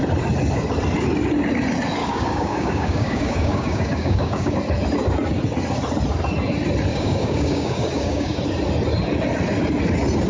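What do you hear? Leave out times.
Norfolk Southern mixed freight train's cars rolling past.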